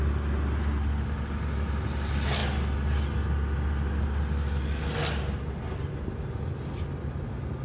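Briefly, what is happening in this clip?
Tanker truck's engine running steadily, heard from inside the cab while driving on the road.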